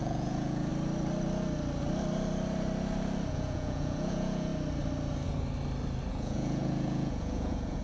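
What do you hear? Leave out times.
Off-road motorcycle engine running at a steady cruise while riding along a dirt track, its pitch holding fairly even with small changes in throttle.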